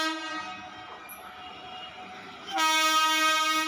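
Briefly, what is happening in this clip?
Indian Railways express train behind an electric locomotive.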